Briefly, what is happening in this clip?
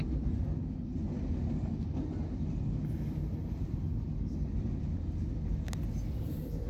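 Double-stack container train rolling steadily past: a constant low rumble of wheels on the rails.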